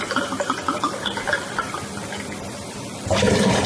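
Red wine glugging from a bottle into a drinking glass, a quick run of faint gurgling ticks that dies away about two seconds in. Near the end the glassful of wine is tipped into a pot of sugar syrup with a short, louder splash.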